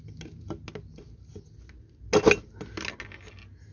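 Light metallic clicks and taps of small tools against a diecast metal toy while working at a stuck axle pin, with a louder clatter of a few knocks about two and a half seconds in.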